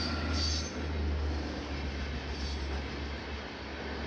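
Electric-hauled passenger train passing close by at speed: a steady rumble of coaches and wheels running on the rails.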